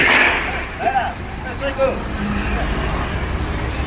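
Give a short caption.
Street procession noise: a crowd's voices with dense, rapid crackling, likely a string of firecrackers going off.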